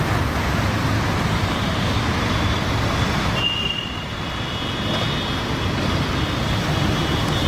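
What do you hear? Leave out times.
Multi-axle Scania coach's diesel engine pulling away and picking up speed.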